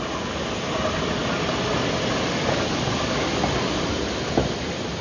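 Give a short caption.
Beyer Peacock 2-4-0 tank steam locomotive passing at slow speed with a loud, steady steam hiss.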